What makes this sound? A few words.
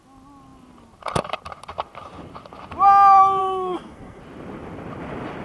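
human voice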